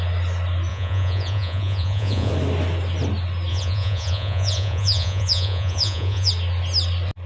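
Young chicks peeping: thin, high, downward-sliding chirps that come in a quick run over the second half, over a steady low hum. The sound drops out for a moment near the end.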